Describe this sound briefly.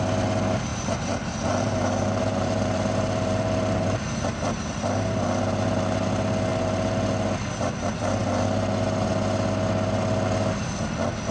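Diesel engine of a six-wheel-drive Tatra trial truck working under load in a deep mud hole.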